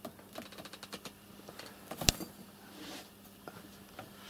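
A cat moving about inside a wooden cage with wire bars, giving faint scattered clicks and scrapes, with one sharper click a little over two seconds in.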